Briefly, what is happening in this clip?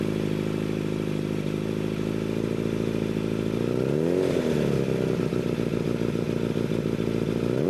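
Suzuki motorcycle engine starting up through its short canister exhaust, idling steadily.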